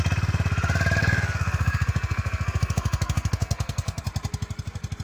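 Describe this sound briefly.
Honda motorcycle engine running with an even, regular beat as the bike pulls away, the sound fading steadily as it rides off into the distance.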